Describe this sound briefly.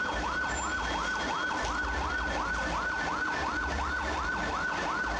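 A siren cycling rapidly in a fast, even repeat, over a low rumble.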